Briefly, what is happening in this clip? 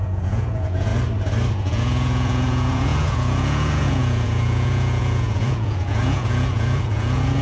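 Ski-Doo Grand Touring snowmobile engine running while the machine is ridden along a snowy trail, its pitch rising and falling with the throttle.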